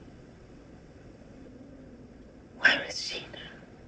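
A woman whispering one short, breathy phrase about three seconds in, after a stretch of faint hiss.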